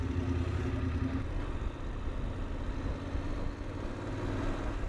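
Voge 900 DSX motorcycle's parallel-twin engine running steadily, a low, even drone.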